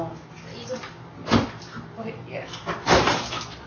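Two short bumps from a deco mesh wreath being handled and set down, about one and a half seconds apart, the second one longer, under brief speech.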